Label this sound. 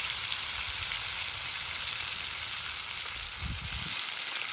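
frying oil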